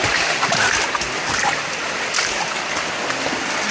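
Shallow rocky river flowing steadily, with a few short splashes and knocks of people wading and stepping through it.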